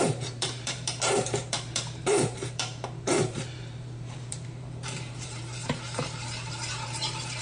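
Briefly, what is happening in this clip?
Metal spoon stirring sauce in a saucepan, clinking and scraping against the pot in runs of sharp taps, over a steady low hum.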